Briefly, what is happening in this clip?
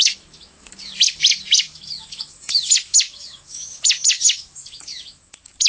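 Bar-winged prinia (ciblek) calling: clusters of sharp, high chirps.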